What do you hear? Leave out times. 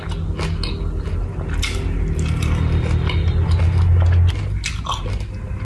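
Close-miked biting and chewing of a whole lemon on a skewer, with many sharp wet mouth clicks.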